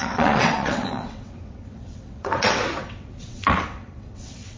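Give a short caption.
Irregular kitchen clatter: knocks and clinks of seasoning jars and bottles being picked up and put away, a few of them ringing briefly.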